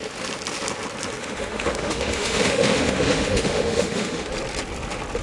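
Go-kart rolling along at speed, a steady rumble with rattling clicks from its wheels and frame, loudest in the middle.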